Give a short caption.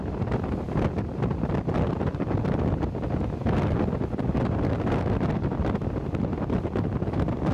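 Wind rushing and buffeting the microphone at the open doorway of a moving passenger train, over the train's steady running noise.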